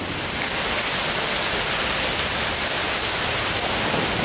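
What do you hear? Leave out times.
Heavy thunderstorm rain pouring onto a paved street, a steady hiss.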